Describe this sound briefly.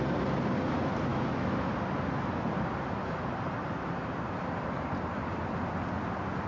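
A motor vehicle passing by outdoors.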